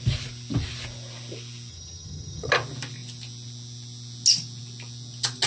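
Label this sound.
object handling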